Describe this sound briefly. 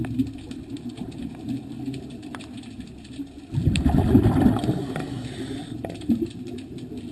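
Scuba diver breathing out through a regulator underwater.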